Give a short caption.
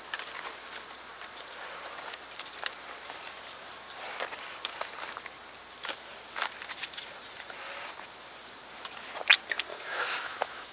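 Small dry sticks rustling and clicking lightly as they are worked one by one into a teepee fire lay.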